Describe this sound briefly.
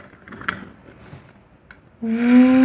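Scattered light clicks and taps of small plastic toys being handled and set down on a windowsill.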